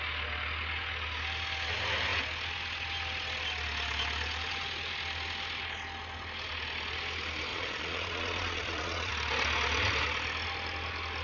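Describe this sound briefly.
Massey Ferguson 385 tractor's diesel engine running steadily as it pulls a chisel cultivator through the soil.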